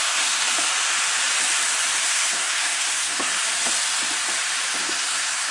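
Chopped mustard greens sizzling in hot oil in a pot as they are stirred with a wooden spoon: a steady hiss that eases slightly.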